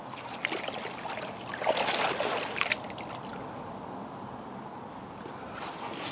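Lake water splashing and sloshing in irregular short bursts, loudest about one and a half to two and a half seconds in, over a steady hiss.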